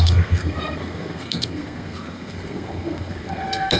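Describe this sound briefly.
Small embroidery scissors snipping the fabric border of an embroidered patch.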